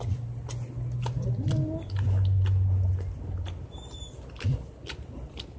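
A mother dog licking and cleaning her newborn puppy: repeated short wet licking and smacking clicks. A low steady hum sounds from about a half to three and a half seconds in, and a brief high squeak comes about three and a half seconds in.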